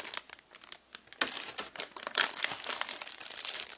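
Plastic bags holding a model kit's sprues crinkling and crackling as they are handled, in irregular bursts, loudest about halfway through.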